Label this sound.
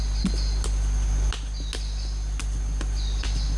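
clay slapping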